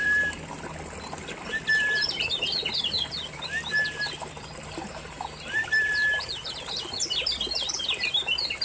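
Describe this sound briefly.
Kecial kuning (yellow white-eye) calling noisily.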